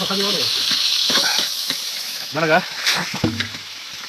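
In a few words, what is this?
cooking pot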